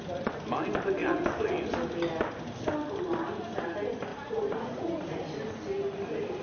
Victoria St, London, Vereinigtes Königreich - London - Victoria Station - subway
At the subway in London Victoria Station - steps, people, trains arriving and leaving - automatic announcement "mind the gap"
soundmap international:
social ambiences, topographic field recordings
England, United Kingdom, 18 March 2022